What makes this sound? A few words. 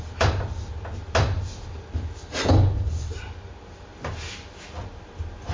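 metal tubing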